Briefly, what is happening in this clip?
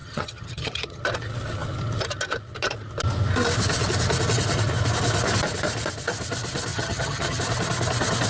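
Metal-turning lathe running with a steady hum while turning a small blanking plug. After a break come knocks and clicks of copper tank plates being handled.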